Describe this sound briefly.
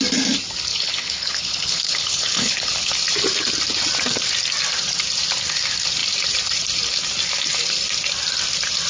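Curry leaves, dried red chillies and whole spices sizzling and popping in hot oil in a clay pot, the first tempering of a South Indian curry, stirred with a metal spoon that scrapes and clicks against the pot.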